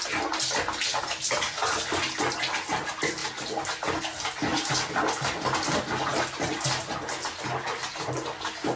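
Water sloshing and splashing in a bathtub as a cat is bathed in foamy water, with a dense patter of small splashes throughout.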